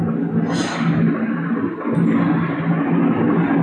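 A faint steady low hum over light background noise, with no distinct events.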